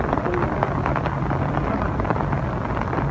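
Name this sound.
rain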